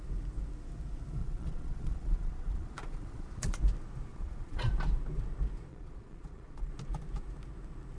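Low, steady road and tyre rumble inside the cabin of a Toyota Tercel converted to 72-volt battery-electric drive, with no engine running. A few brief knocks come through, the loudest about three and a half and four and a half seconds in.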